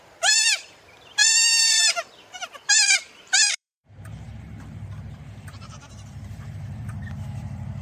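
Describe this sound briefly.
Young goat kids bleating: about a dozen short, high-pitched bleats, each rising and falling in pitch.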